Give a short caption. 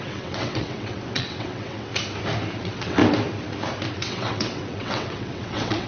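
Screwdriver tightening a worm-drive hose clamp on the rubber coupler of an aluminium cold air intake pipe: soft, irregular clicks and scrapes of metal, with a few louder taps.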